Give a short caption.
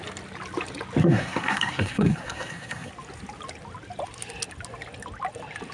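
A wet gill net being hauled by hand over the side of a small outrigger fishing boat.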